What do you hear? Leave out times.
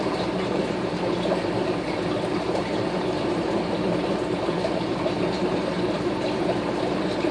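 Aquarium filtration running: a steady wash of running, bubbling water with a low steady hum underneath.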